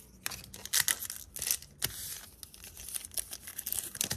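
Foil Yu-Gi-Oh booster pack wrapper being handled by hand, crinkling with many short, sharp crackles.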